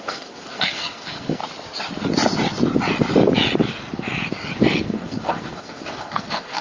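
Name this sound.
dog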